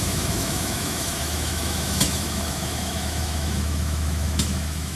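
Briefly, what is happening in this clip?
Steam train passing slowly, hauled by GWR 2800-class 2-8-0 No. 2857: a steady steam hiss over a low hum, with sharp clicks of the wheels over the rail joints.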